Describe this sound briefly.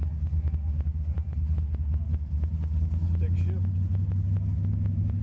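A 1967 Oldsmobile Cutlass convertible's engine rumbles steadily as the car cruises slowly in traffic, heard from inside the car. Indistinct voices can be heard faintly behind it.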